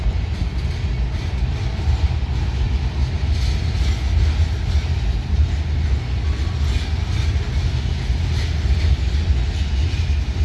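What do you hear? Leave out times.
Covered hopper cars of a sand train rolling past: a steady low rumble of steel wheels on rail, with scattered clicks.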